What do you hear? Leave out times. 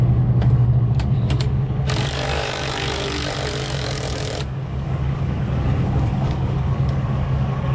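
A diesel truck engine idles steadily underneath.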